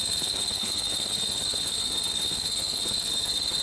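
A steady high-pitched whine that pulses rapidly and evenly, over a low hiss.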